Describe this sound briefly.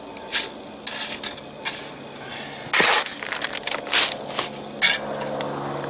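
Loose border stones clinking and knocking against one another and scraping as they are set by hand, in irregular sharp strikes.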